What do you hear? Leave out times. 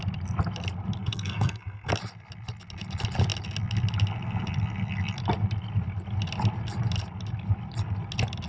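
Fat bike riding over a snow-packed trail: the wide tyres rolling over snow under a steady low rumble, with frequent clicks, knocks and rattles as the bike jolts over bumps.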